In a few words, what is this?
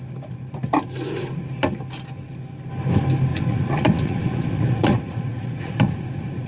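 garbage truck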